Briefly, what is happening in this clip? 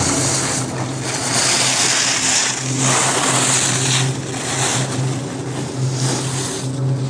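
Skis carving and scraping over packed snow in repeated swishes that swell and fade, over a steady low mechanical hum.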